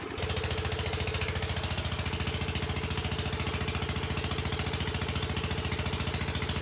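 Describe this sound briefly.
Engine of a water-well drilling rig running steadily. Its load shifts several times.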